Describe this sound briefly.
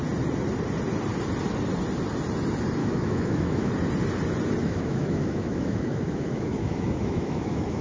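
Sea surf breaking and washing up a sandy beach in a steady, continuous wash, with wind buffeting the microphone.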